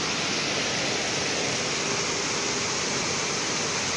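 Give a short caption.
Torrential rain pouring down in a steady, dense hiss that does not let up.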